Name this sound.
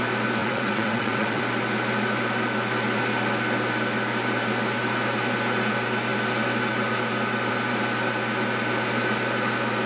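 metal lathe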